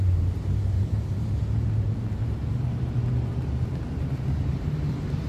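Low rumble of city traffic, with an engine drone that rises slowly in pitch.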